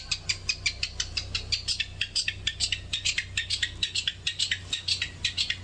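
Caged songbird calling in a fast, even run of short sharp notes, about five a second, over a steady low hum.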